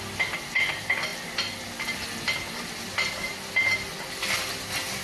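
Chicken frying in oil in a pan with a steady sizzle, while a wooden spoon clinks and scrapes chopped onion and garlic off a ceramic plate into it: a run of sharp, ringing clicks. A louder hiss of sizzling comes about four seconds in as the onion meets the hot oil.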